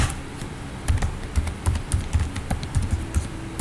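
Typing on a computer keyboard: one sharp keystroke just after the start, then a run of lighter key clicks, about three a second, and another sharp keystroke at the end.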